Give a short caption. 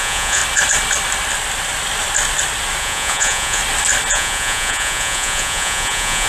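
Disk drives of a 1997 Dell Latitude XPi CD laptop working during a software install from CD. Short, high chirpy seek clicks come in small irregular clusters over a steady hiss.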